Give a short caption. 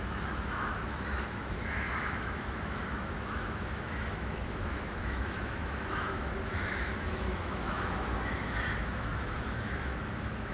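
Wind and road noise on a camera carried by a moving vehicle: a steady low rumble under a rough, fluttering hiss that never lets up.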